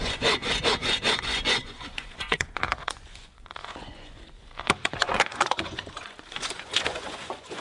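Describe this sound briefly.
Hand saw cutting through a wooden pole, in about four runs of quick strokes with short pauses between.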